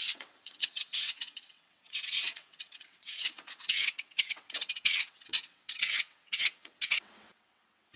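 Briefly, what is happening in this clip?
Vegetable peeler scraping the skin off a raw sweet potato in quick repeated strokes, with short pauses between runs.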